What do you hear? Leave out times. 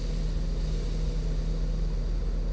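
Class 170 Turbostar diesel multiple unit's underfloor engines running.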